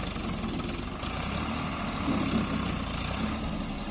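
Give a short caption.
Farmtrac 60 tractor's diesel engine running under heavy load, its level rising and falling, as it pulls a trolley heaped with sand through soft, loose sand.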